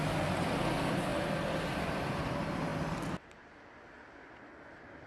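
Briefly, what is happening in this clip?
Scania Citywide 12LF city buses driving past one after another: the diesel engine runs over tyre and traffic noise.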